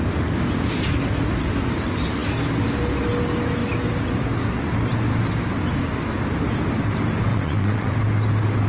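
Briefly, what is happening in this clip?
Taiwan Railways PP push-pull Tze-Chiang express train passing over a steel railway bridge.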